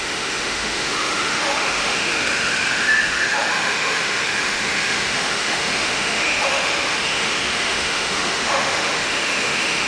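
Steady rushing of water from the indoor jungle exhibit's artificial waterfall or stream, with faint voices talking over it now and then.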